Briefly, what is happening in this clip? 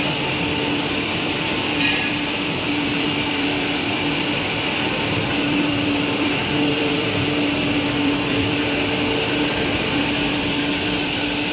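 A stretch film casting line running: a steady, even machine noise of motors, fans and turning rollers, with a hum that comes and goes.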